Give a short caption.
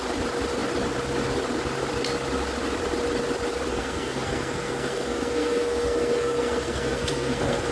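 Steady low mechanical hum with a thin steady whine, broken by a few light clicks of a fork against a plastic bowl.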